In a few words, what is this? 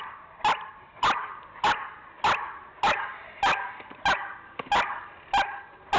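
dog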